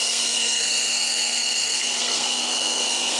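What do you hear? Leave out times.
Magnetic drill starting up and running steadily as its twist bit cuts into a steel plate, throwing off metal swarf.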